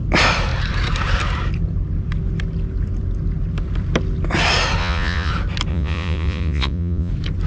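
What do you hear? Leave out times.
A man breathing hard from the strain of fighting a big fish on rod and reel.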